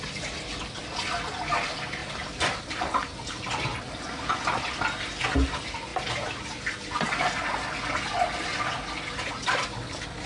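Thick chocolate muffin batter being spooned from a bowl into a paper piping cone: soft wet plops and drips, with scattered light clicks of the metal spoon and one dull knock about halfway through.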